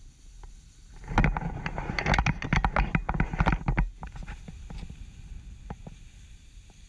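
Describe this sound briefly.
Skis sliding and scraping over snow on a downhill run, with scattered clicks and clatter and a steady wind rumble on the microphone.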